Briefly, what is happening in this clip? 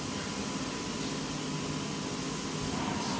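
EPS foam panel molding machine running steadily during its bead-filling stage: a continuous low hum under a rush of air-like noise, with a faint steady high whine.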